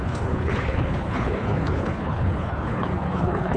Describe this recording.
You will hear: dogs, people walking, people talking, various types of vehicles, car, motorcycles, light wind, dog, ambulance siren, reverb of park.